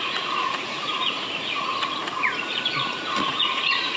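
Forest birds chirping and whistling, several short calls overlapping. About halfway through, one bird gives a long whistle that slides down and then holds a steady pitch.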